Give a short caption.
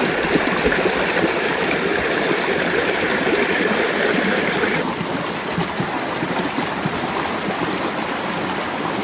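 Shallow river running over rocks: a steady rushing and babbling of water.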